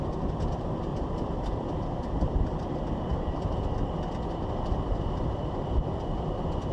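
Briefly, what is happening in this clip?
Underside of a Jeep Wrangler YJ on the move: steady road and drivetrain rumble from around the Corporate 14-bolt rear axle and tyres. It carries many faint rattling clicks and a thin steady high whine.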